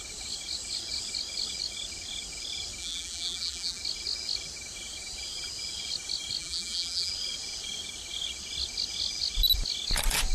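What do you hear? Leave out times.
Crickets chirping outdoors in short repeated trains of pulses, over a faint steady high tone.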